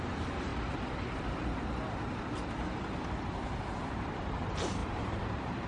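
City bus engine idling at the curb, a steady low rumble, with a short hiss about five seconds in.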